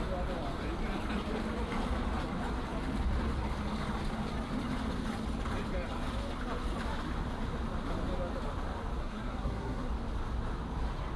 五雲宮活動中心, 白沙屯 Tongxiao Township - In the parking lot
Matsu Pilgrimage Procession, Crowded crowd, Fireworks and firecrackers sound
Miaoli County, Tongxiao Township, 白西68-1號, 9 March 2017, ~11:00